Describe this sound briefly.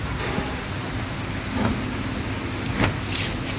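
Steady hiss of background noise with a few sharp clicks and light metallic knocks.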